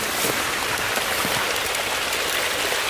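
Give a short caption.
Water running steadily over the top of an overtopped earthen clay levee, an even rushing sound.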